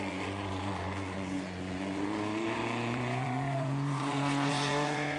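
Peugeot 106 rally car's four-cylinder engine pulling hard, its pitch climbing steadily through the second half as the car accelerates.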